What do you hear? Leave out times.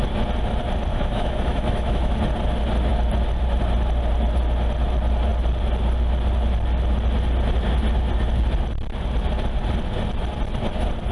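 Car driving along a highway: a steady low rumble of road and engine noise that does not change.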